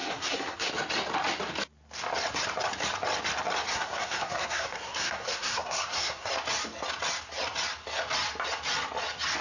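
Hand tool cutting and scraping the wood of a viola da gamba plate as it is hollowed out, in quick repeated rasping strokes, several a second. There is a short break about two seconds in.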